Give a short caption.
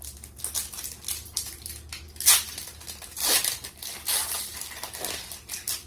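Foil wrapper of a Pokémon booster pack crinkling as it is handled and torn open.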